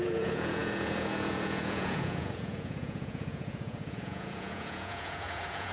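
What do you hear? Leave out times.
A train hauled by the DT668 steam locomotive running on the line, with wheel and rail noise.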